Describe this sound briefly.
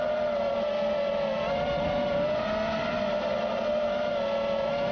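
FPV quadcopter's electric motors and propellers whining steadily in flight: one high tone with its overtones, wavering slightly in pitch as the throttle shifts.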